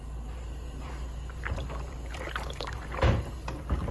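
Wooden spoon stirring penne in a pot of boiling water: water sloshing with light clicks of the spoon, and one sharp knock of the spoon against the pot a little after three seconds in.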